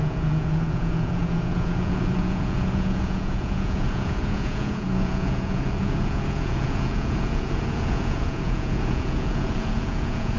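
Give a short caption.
Snowmobile engine running along a trail over a steady rush of noise.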